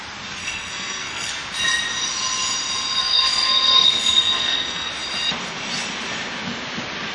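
Dutch NS electric passenger train rolling through station pointwork, its wheels squealing on the rails. Several high steady squeal tones set in about half a second in, are loudest around the middle and stop a little after two-thirds through, over the train's running rumble.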